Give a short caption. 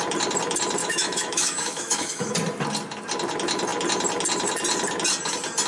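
CNC wire bending machine forming 2.0 mm steel wire.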